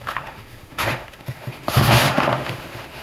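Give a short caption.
Hands crunching and sifting crumbly, crispy chunks of teal gym chalk and cornstarch.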